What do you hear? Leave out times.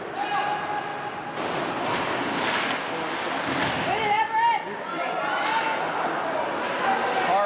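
Ice hockey game in an indoor rink: spectators calling out and shouting throughout, with sharp knocks and thuds of pucks, sticks and players against the boards.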